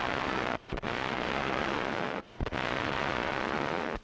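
Loud, even rushing noise in three long bursts with brief breaks between them, each starting and stopping abruptly.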